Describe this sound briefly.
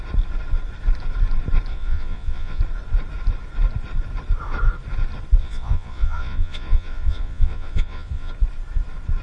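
Mountain bike ridden over rough forest trail, heard through a handlebar-mounted camera: a constant low rumble from vibration and wind on the microphone, with irregular rattles and knocks from the bike over bumps and roots.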